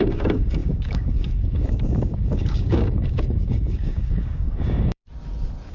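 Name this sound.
wind noise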